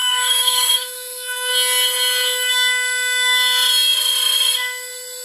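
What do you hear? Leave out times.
High-speed router spindle of a Lee Hyun multi-purpose woodworking machine whining steadily while a thin straight end mill cuts into a wooden board.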